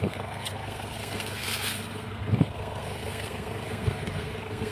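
Truck engine idling steadily, with a brief hiss about two seconds in.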